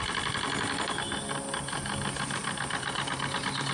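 RETROL SE-02 model steam engine running with a quick, even beat of exhaust puffs and mechanical clicks, being turned down with its Stevenson's link reversing gear used as a throttle. The beat gets quieter about a second in.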